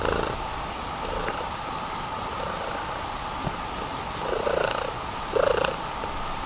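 Mother cat purring close up, rising in uneven swells every second or so.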